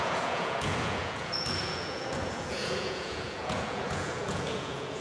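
A basketball bouncing on a wooden court in a large sports hall, with repeated short thuds and players' movement. A thin, high steady tone sounds for about a second near the middle.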